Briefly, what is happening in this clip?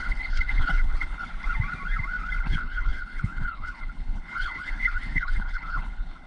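Spinning fishing reel whirring in uneven spells as line is cranked in against a hooked striped bass, with a few light knocks of gear against the kayak hull.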